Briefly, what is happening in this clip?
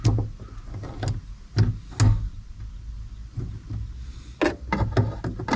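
Irregular small clicks, taps and rustling from hands handling tools, wiring and fuel-pump hatch parts, over a steady low hum.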